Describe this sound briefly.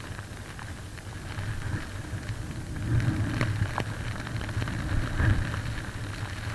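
Snowboard riding through deep powder snow: a faint low rumble and hiss that swell and fade as the board turns, with occasional small clicks.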